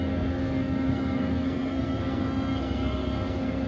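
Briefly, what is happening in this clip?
Steady drone of cargo crane machinery working a clamshell grab in a grain hold, with a constant low hum and several higher steady tones.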